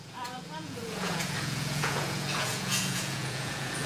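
A motor vehicle engine running close by, its steady low hum swelling about a second in, with voices in the background.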